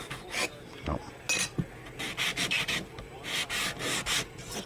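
Plastic model-kit wall pieces rubbed on a sheet of sandpaper: a run of short, irregular scraping strokes, grinding material off the parts.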